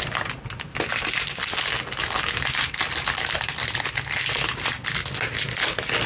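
Small clear plastic zip-lock bags crinkling and rustling as fingers handle them and pull one open. The crinkling stops suddenly near the end.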